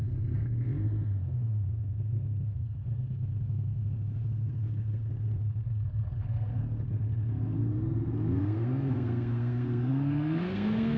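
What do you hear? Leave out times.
Snowmobile engine idling steadily.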